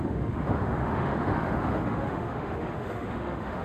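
Wind buffeting the microphone: a loud, steady, choppy rumble with no clear engine tone.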